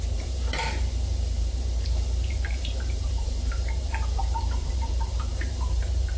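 Liquid poured from a small paper carton into a ceramic mug, trickling and dripping in many small splashes. One sharp click about half a second in.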